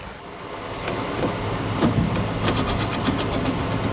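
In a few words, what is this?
cordless drill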